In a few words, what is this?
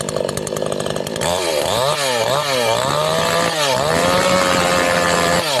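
chainsaw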